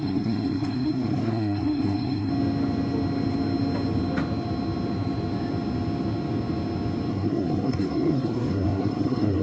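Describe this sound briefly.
Inside a German ICE3 high-speed electric train as it pulls away: a steady electrical hum with traction motor whine that rises slowly in pitch as the train gathers speed, and a few short clicks from the running gear.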